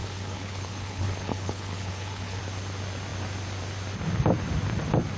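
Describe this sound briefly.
Steady hiss with a low hum.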